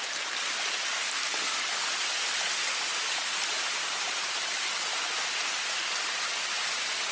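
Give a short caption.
Small waterfall splashing down a rock face.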